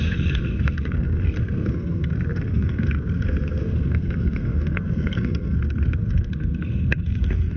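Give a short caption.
Wind buffeting the microphone of a camera moving along the road, a loud, steady low rumble, with frequent small clicks and rattles from the ride over rough pavement.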